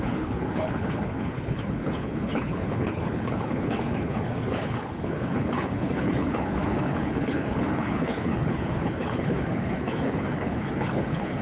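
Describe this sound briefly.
A train of goods wagons rolling past on the track, their wheels clicking over the rail joints in a steady run of sharp clicks.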